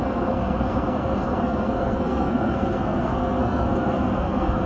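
Dubai Metro train running between stations, heard from inside the passenger car: a steady rumble of wheels on rail with a faint steady tone above it.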